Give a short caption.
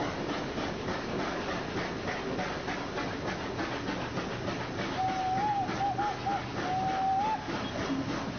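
Steady running noise of a steam-hauled passenger train heard from one of its carriages, wheels on the rails.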